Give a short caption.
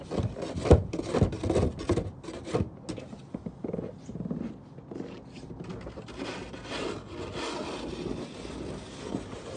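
Snow shovel pushed across a snow-covered wooden deck, its blade scraping over the boards in irregular, repeated strokes.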